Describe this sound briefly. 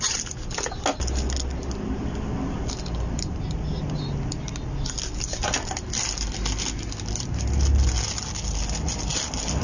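Hands unwrapping small gadgets: clear plastic packaging crinkling and rustling, and a cardboard box with a plastic insert handled.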